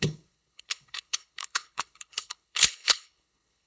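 A quick series of about a dozen sharp metal clicks and clacks as a Sig Sauer P225-A1 pistol and its extended magazine are handled, the two loudest and heaviest near three seconds in.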